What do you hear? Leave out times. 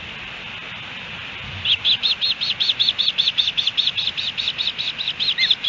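Ospreys calling at the nest.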